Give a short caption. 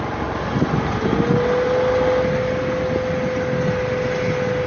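Motorcycle engine running while riding, with steady wind rush.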